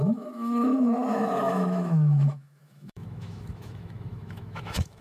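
A lion's roar laid over a house cat: one long, loud roar that rises and then falls in pitch and cuts off about two and a half seconds in. It is followed by a quieter stretch with a few sharp knocks near the end.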